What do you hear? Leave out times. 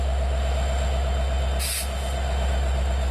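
Diesel locomotives of a freight train passing close: a Norfolk Southern EMD SD70ACe leading, with a Union Pacific GE unit and an NS EMD unit behind it. A loud, steady low engine drone with a high whine and a few sharp clicks.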